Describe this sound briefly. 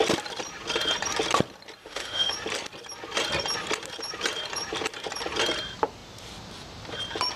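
Homemade hardware-store piston engine being turned over by hand with its crank, running on starting fluid.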